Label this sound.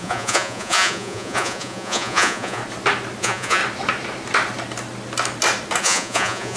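plastic parts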